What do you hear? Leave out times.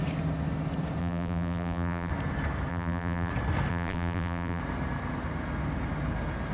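Scania DC9 nine-litre five-cylinder diesel engine of a Scania K114IB coach running under way, heard inside the passenger cabin as a continuous low drone that rises and falls in pitch, mixed with road noise. Now and then there is a light rattle from the interior.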